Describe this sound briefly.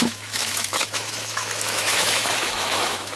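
Hands splashing and groping through shallow muddy water.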